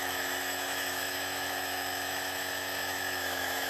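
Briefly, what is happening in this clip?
Redcat Lightning STK RC car's electric motor and drivetrain at full throttle in a burnout, the car held still while its wheels spin on asphalt.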